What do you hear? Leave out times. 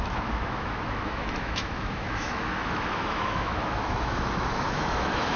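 Wind rumbling over an action camera's microphone while riding a bicycle, with car traffic passing on the road alongside and a few light clicks.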